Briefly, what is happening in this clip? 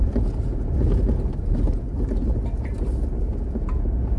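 Steady low road noise of tyres rolling over a dirt road, with scattered small clicks and knocks throughout.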